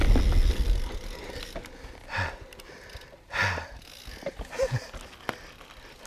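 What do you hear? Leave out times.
Mountain bike rolling along a rough ridge track.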